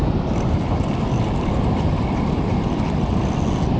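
Steady low rumble of wind on the microphone and surf, while a spinning reel is wound in against a hooked fish.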